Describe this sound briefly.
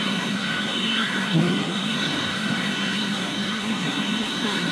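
Steady engine drone with a faint high whine, like a distant motor or aircraft.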